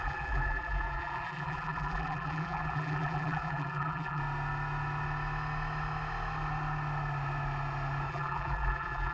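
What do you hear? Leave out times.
2016 BMW S1000R's inline-four engine running on a steady climb, heard from the bike itself with wind rushing over the microphone.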